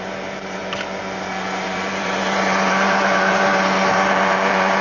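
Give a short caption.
Electric blender motor running, mixing a liquid cake batter.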